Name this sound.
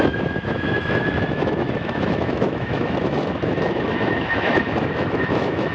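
jet engine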